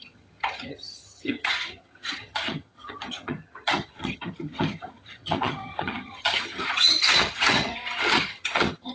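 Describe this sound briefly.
Boer-cross goats bleating as they are loaded into a wooden slatted crate on a pickup bed, with repeated knocks and thuds of hooves and bodies against the wooden floor and slats.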